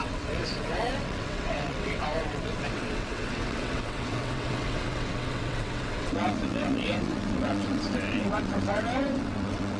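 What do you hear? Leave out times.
Hino four-wheel-drive coach's engine running steadily on a dirt road, heard from inside the vehicle as a low hum.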